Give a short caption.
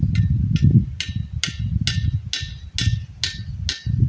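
A bird calling.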